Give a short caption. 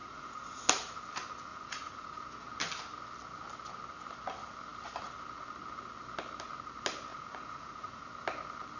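Cellophane shrink-wrap on a DVD case being picked at and peeled.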